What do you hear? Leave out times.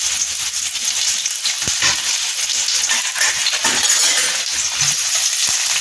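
Sliced red onions frying in a little hot oil in a stainless steel kadai: a steady crackling sizzle, with a few sharp clicks along the way.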